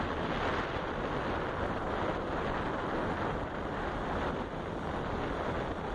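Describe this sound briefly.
Steady wind rushing over the microphone of a moving motorcycle, with the ride's engine and road noise blended underneath.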